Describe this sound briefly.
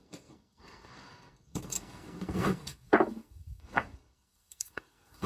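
Irregular clicks, clinks, knocks and scrapes of an opened Milwaukee M18 battery pack and its plastic-and-metal circuit board being handled and set down on a workbench.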